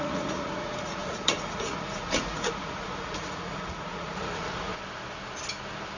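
Stainless steel lid on a pot of boiling pasta water: a few light metal clicks over a steady low hiss.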